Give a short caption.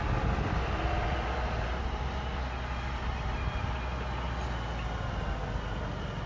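Diesel engines of earthmoving machinery, a mini bulldozer and dump trucks, running in a steady low drone.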